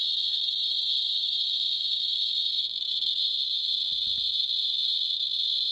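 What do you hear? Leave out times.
Radiation Alert Ranger Geiger counter clicking so fast over uranium-glazed Fiestaware that the counts run together into a steady, high chirping buzz. It is registering the radioactivity of the uranium in the glaze.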